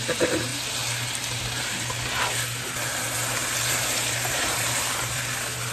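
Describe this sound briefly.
Diced chicken pieces sizzling steadily in olive oil in a frying pan while being stirred and turned with a spatula, with a few sharp clicks of the spatula against the pan.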